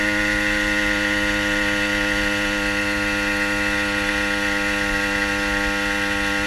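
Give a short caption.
Fantic TI sports moped's small two-stroke engine running steadily at cruising speed, heard from the rider's seat. Its note drifts gently up and down in pitch as the speed changes a little.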